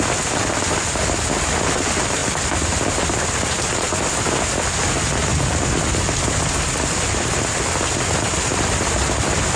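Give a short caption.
Steady tropical rain falling on forest foliage and a puddled dirt track, an even hiss of many drops.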